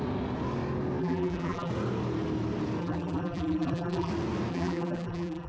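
Engines of a field of street stock race cars running around a dirt track, several engines at once rising and falling in pitch as the cars pass. The sound drops off about five seconds in.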